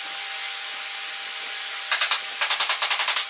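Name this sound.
mallet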